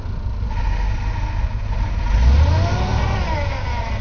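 1977 Ford F-250 pickup's engine running at crawling speed as the truck works over a rock ledge, with a low steady rumble; about halfway through it revs up and falls back once.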